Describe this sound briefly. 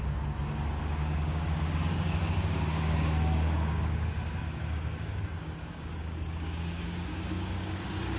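Historic road vehicles' engines running, with a deep steady engine note for most of the time.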